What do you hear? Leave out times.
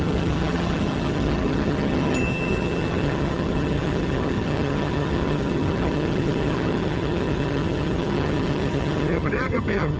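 Suzuki Hayabusa's inline-four engine running at highway speed under a steady rush of wind and road noise.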